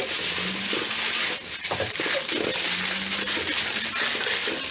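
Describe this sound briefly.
Baking paper crinkling as it is folded around a bundle of skewered chicken on a baking tray.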